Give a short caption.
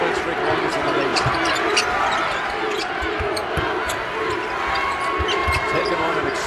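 Basketball arena sound from a hardwood court: a ball dribbling, short high sneaker squeaks and a steady crowd hum.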